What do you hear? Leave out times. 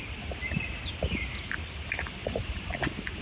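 Baby raccoon pawing and sniffing at a mulberry held in a person's palm: faint scattered clicks and rustles.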